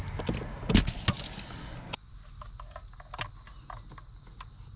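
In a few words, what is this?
plastic parts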